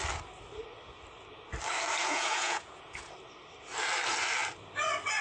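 Three short rushes of noise about two seconds apart, then a rooster starts crowing near the end.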